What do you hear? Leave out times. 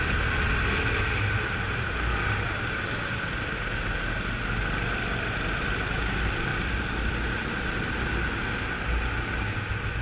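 Indoor go-kart running, heard from a camera mounted on the kart, with a steady drone and low rumble.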